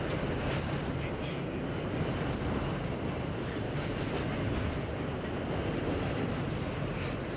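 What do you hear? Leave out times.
Double-stack intermodal freight train rolling steadily across a steel trestle bridge: a continuous rumble of steel wheels on rail, with clicks as wheels pass over rail joints.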